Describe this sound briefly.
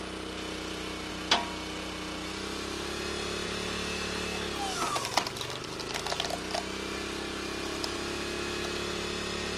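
Honda 5.5 hp single-cylinder four-stroke engine running steadily, driving a homemade log splitter's hydraulic pump.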